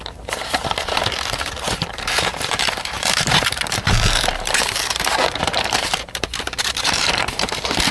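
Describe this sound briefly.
Clear plastic clamshell tray of foil-wrapped chocolate eggs being crinkled and tapped by hand. A long dense run of crinkling comes first.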